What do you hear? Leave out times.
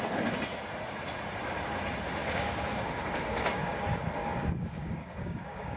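Blue LHB passenger coaches of an express train passing close at speed.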